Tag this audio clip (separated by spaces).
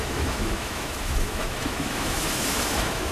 Field-recording Waves